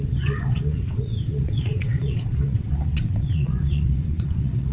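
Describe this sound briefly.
Birds chirping around, many short falling chirps.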